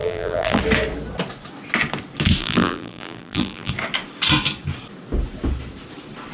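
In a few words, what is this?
kitchen chopping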